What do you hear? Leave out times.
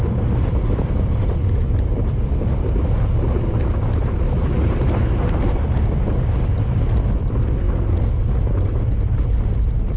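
Wind rushing over a bike-mounted GoPro's microphone on a fast road-bike descent, a loud steady rumble mixed with tyre noise on the asphalt.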